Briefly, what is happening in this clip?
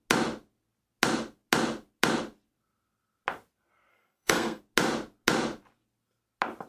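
A hammer striking a wooden block held against a scored quarter-inch mirror.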